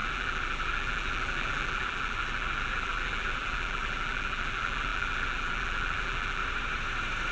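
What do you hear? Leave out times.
Go-kart engines idling in a steady, even drone with a constant hiss, with no revving or change through the whole stretch.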